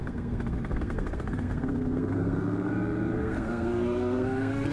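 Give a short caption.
Kawasaki Ninja RR's two-stroke single-cylinder engine accelerating hard.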